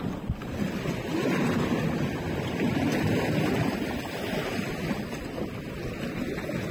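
Seawater lapping and washing close by, a steady wash that swells and eases.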